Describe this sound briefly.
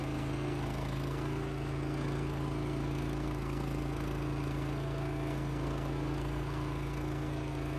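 A machine running steadily, a constant engine-like hum with no change in speed.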